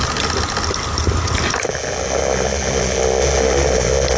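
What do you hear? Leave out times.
Underwater recording.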